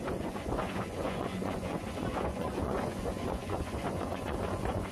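Wind buffeting the microphone over the steady drone of a motorboat under way, with the rush of its churning wake.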